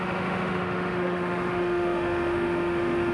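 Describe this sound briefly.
An engine, likely the one powering the lifting crane, runs steadily at idle.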